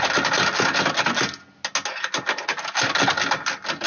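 Ratchet wrench clicking in quick strokes while bolts are tightened under a riding mower's engine, with a short pause about one and a half seconds in.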